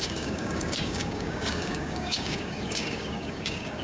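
Outdoor background noise with scattered short, high bird chirps, the sharpest about a second in, past the two-second mark and near three seconds.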